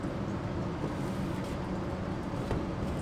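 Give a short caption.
Steady machine hum of a commercial kitchen.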